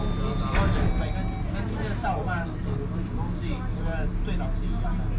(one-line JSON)
{"title": "Tamsui Line (Taipei Metro), Taipei City - Tamsui Line", "date": "2013-09-10 16:44:00", "description": "from Minquan West Road station to Shilin station, Sony PCM D50 + Soundman OKM II", "latitude": "25.09", "longitude": "121.53", "altitude": "10", "timezone": "Asia/Taipei"}